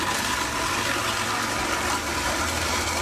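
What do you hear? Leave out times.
Egg frying in hot oil in a pan: a steady, loud sizzling hiss.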